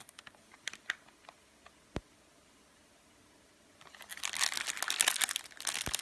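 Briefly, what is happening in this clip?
Clear plastic bread wrapper crinkling in the hands as the package is handled and turned over. A few light clicks and rustles come first.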